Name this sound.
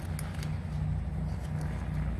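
garden shears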